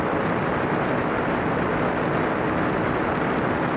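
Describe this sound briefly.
Kolb ultralight's engine and pusher propeller running steadily in level flight, with wind rushing over the airframe, heard close up from the aircraft.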